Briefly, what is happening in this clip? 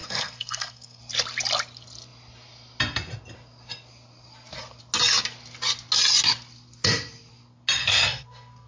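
Metal spoon stirring rice and carrots in water in a stainless steel pot, knocking and scraping against the pot in a series of sharp clinks.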